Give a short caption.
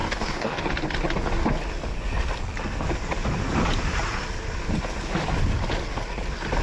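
Heavy wind rumble on the microphone with frequent rattles and knocks, as from a downhill mountain bike running over a rough trail.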